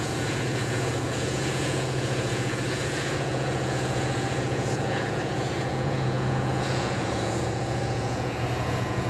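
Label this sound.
freight train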